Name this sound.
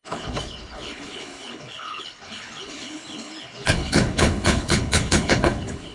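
knocking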